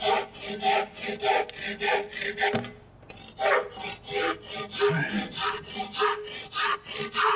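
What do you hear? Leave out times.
Handsaw cutting off wooden pegs flush with the face of a timber.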